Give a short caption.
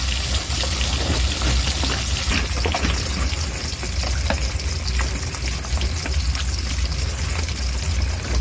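Pieces of silver carp sizzling steadily in hot oil in a metal kadai, nearly fully fried and browned, with a few sharp clicks along the way.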